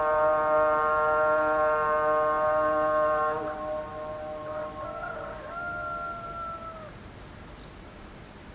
Ulupınar Mahallesi, Unnamed Road, Kemer/Antalya, Turkey - Roosters and ezan
Morning prayer accompanied with the singing of roosters in Çıralı village
26 July, ~05:00